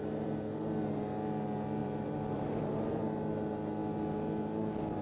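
Snowmobile engine running steadily under way across snow, holding a fairly even pitch.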